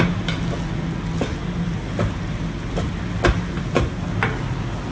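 Plastic rice paddle stirring cooked glutinous rice in the aluminium inner pot of a rice cooker, with faint scraping and irregular clicks as it knocks against the pot.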